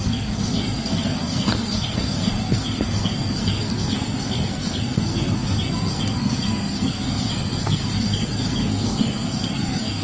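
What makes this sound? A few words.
ambient chirping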